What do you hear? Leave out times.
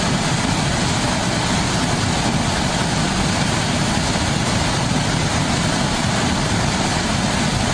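Debris flow of mud, water and stones pouring over a concrete check dam: a loud, steady rushing noise with a deep low rumble underneath.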